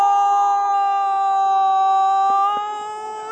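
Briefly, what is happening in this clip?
A football commentator's drawn-out goal cry.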